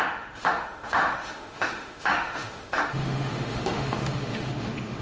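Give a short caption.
Chef's knife slicing a carrot on a wooden chopping board.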